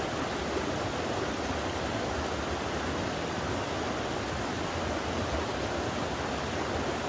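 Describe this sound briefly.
A shallow, boulder-strewn forest stream running over rocks and small cascades: a steady, even rush of water.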